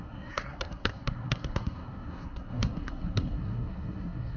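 A quick run of sharp taps and knocks, about eight within a second and a half, then a few more. A low steady rumble follows.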